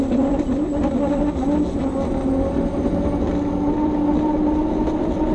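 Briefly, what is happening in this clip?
Unlimited hydroplane's Lycoming T55 gas-turbine engine running hard, heard from inside the cockpit. Its loud, steady tone climbs slowly in pitch as the boat gains speed, over a rough low rumble.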